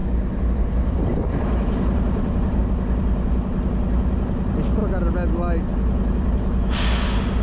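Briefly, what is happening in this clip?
Norfolk Southern diesel freight locomotives running with a steady low engine hum.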